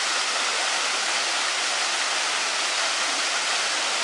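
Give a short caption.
A small waterfall of thin strands over a rock face, splashing steadily into a pool.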